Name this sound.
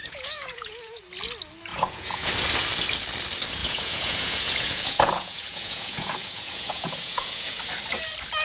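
water splashing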